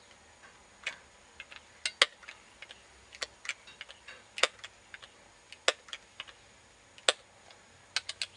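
A run of about two dozen short, sharp clicks and clacks at irregular spacing, with a quick burst of four near the end. They come from handling a Crosman 1377 multi-pump air pistol between shots as it is cocked, reloaded and pumped.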